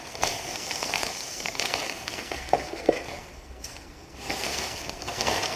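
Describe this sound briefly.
Granular activated carbon pouring out of a plastic bag through a funnel into a filter tank, a crackling hiss of tumbling granules, while the plastic bag crinkles.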